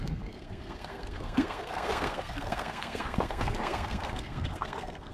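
Splashing water at a rocky shoreline as a hooked hybrid striped bass thrashes at the surface, busiest about one and a half to three and a half seconds in.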